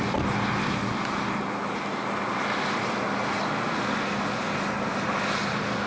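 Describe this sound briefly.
John Deere combine harvester running while cutting grain: a steady engine and machinery drone.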